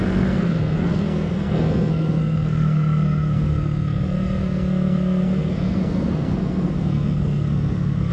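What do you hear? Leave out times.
Suzuki Raider 150 Fi motorcycle engine running steadily under way.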